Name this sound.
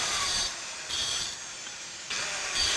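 angle grinder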